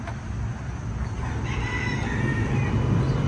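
A rooster crowing faintly, once, from about one and a half seconds in, over a low steady hum.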